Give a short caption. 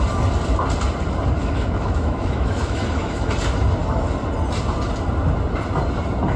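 Electric commuter train pulling away and running on the track, heard from the driver's cab: a steady low rumble with scattered clicks of wheels over rail joints and points.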